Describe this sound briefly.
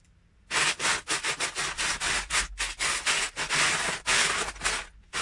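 Loose plastic Lego bricks rattling and clattering as a hand rummages through a plastic tub of mixed pieces.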